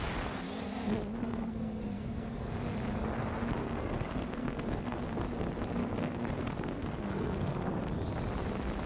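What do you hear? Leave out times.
Multirotor drone's motors and propellers humming steadily, with wind rushing over the onboard camera's microphone.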